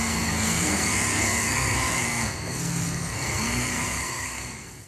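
Small electric motor driving a 3D printed gear pump, whirring steadily to power a scale double-acting hydraulic cylinder. A lower hum comes in and drops out twice, with a brief dip about halfway, as the servo-driven valve is worked; the sound cuts off suddenly near the end.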